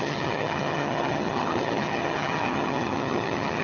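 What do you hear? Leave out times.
Passenger coaches rolling past close by, with steady wheel-on-rail noise. After a break, a diesel train passes close and loud.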